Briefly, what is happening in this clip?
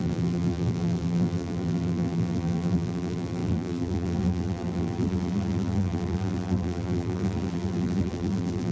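Steady driving noise of a Volvo S90 on a wet road in heavy rain: a low drone of engine and tyres with a steady low hum, over an even hiss of tyre spray and rain.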